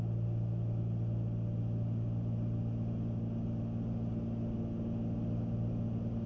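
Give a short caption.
Cabin drone of a Cessna 310Q's twin piston engines and propellers in flight: a steady, even hum with a low tone.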